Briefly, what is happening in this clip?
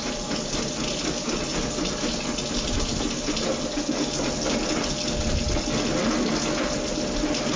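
Electric drum drain-cleaning machine running, its motor spinning the cable as it feeds into the kitchen sink drain line. It gives a steady hum.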